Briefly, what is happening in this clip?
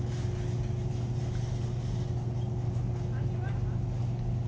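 Steady low hum of a large warehouse store with a faint constant higher tone, a few short sharp clicks and rattles, and background voices.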